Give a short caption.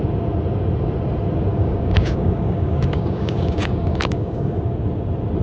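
Hotel room air conditioner running steadily right under the microphone, a constant noise with a faint steady hum.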